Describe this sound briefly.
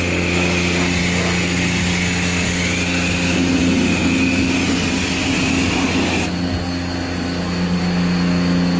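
High-pressure car wash spray gun spraying water, over the steady low hum of the bay's pressure pump.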